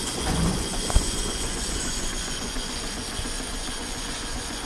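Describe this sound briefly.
Stuart S50 and Stuart 10V model steam engines running on steam.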